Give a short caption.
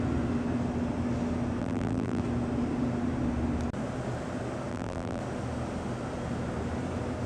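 Steady mechanical hum and rushing air of ventilation machinery.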